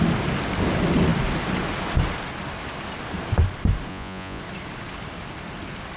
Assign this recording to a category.
Soundscapes > Nature